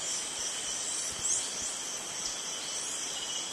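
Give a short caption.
Rainforest insect chorus: several insects trilling steadily at high pitch, one band pulsing rapidly, with scattered short high chirps that come in clusters.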